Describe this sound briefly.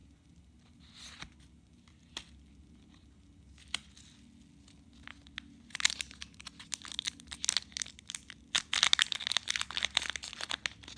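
Trading cards being slid and flipped one at a time, each giving a soft card-on-card swish or click.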